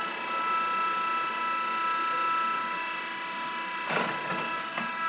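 Lansing hollow spindle lathe running, its headstock gearing giving a steady high whine made of several fixed tones. A clunk about four seconds in and a shorter knock a second later.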